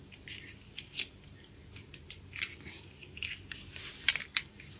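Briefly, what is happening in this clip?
Small plastic toy container being handled and twisted in the hands.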